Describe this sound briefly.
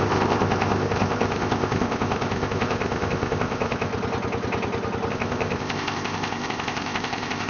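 Motor of a wooden river boat running steadily with a fast, even chugging; its tone changes abruptly a few times.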